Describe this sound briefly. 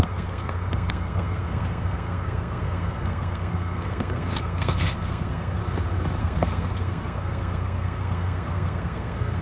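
Sumitomo hydraulic excavator's diesel engine running steadily under load as it digs and swings a loaded bucket of earth.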